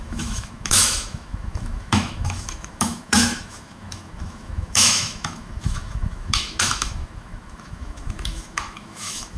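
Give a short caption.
Plastic parts of a round LED panel light clicking and knocking as the front cover is fitted and the panel is handled: irregular sharp clicks.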